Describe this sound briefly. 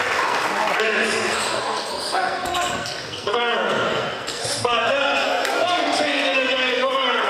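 Live basketball game sounds in a large gym: a ball bouncing on the hardwood court as it is dribbled, amid unintelligible shouting and chatter from players and spectators.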